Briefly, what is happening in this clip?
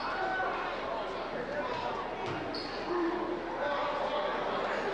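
Basketball bouncing on a hardwood gym floor during play, with short high squeaks and the voices of people talking, all echoing in a large gymnasium.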